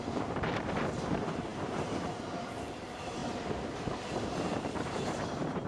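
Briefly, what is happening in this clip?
BNSF double-stack intermodal freight train passing close at speed: steel wheels rumbling and clattering over the rail joints.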